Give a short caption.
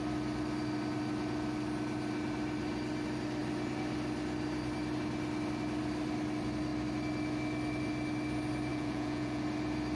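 Boat engine running steadily, heard from on board as a constant loud hum that stays unchanged throughout.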